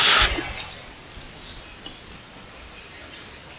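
A brief breathy hiss at the start, then quiet room tone with two faint computer mouse clicks, one just after the other, about two seconds in.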